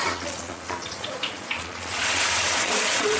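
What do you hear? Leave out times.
Chopped onion and garlic paste going into hot oil in an aluminium kadhai.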